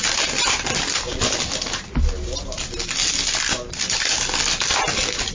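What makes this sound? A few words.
card pack wrapper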